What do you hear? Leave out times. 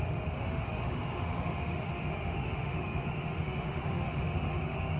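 City bus running along the road, heard from inside the cabin.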